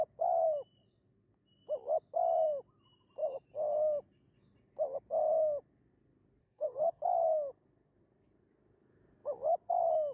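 Spotted dove cooing: six phrases a second or two apart, each mostly two short quick notes followed by a longer, drawn-out coo. Faint high chirps sound in the background.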